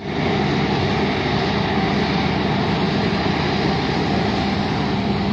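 Airbus A330 jet airliner's engines running steadily as it taxis, a constant low hum with a broad rushing noise over it.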